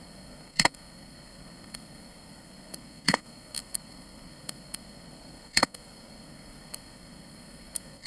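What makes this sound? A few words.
clicks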